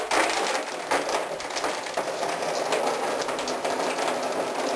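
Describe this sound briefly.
Steady hissing with dense crackling as a wooden canoe stem is steamed and bent around a bending form.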